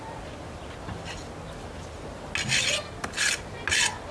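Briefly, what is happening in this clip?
Steel bricklaying trowel scraping cement mortar along the top of a concrete block wall.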